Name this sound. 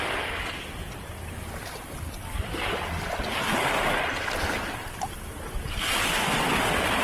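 sea waves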